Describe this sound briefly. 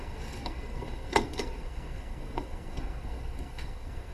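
Small metal clicks and clinks of a screwdriver and the two Phillips screws that hold the lever on a BelGAS P300 gas regulator's cast body as they are worked loose.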